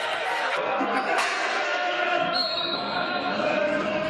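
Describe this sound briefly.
Indoor hockey play in a large, echoing sports hall: repeated knocks of sticks and ball on the wooden floor, mixed with players' and spectators' voices calling out.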